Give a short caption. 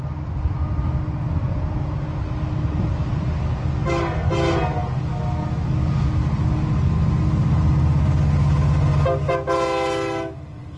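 A diesel train passing.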